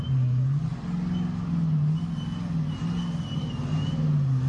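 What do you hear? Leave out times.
Ultra4 off-road race car engines running and revving as the cars crawl over boulders: a loud, steady low engine note that rises and falls in pitch.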